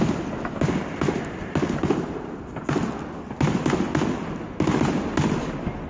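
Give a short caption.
Aerial firework shells bursting overhead.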